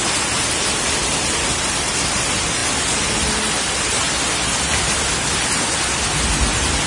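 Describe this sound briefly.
Heavy rain falling steadily, an even hiss of rain with no break.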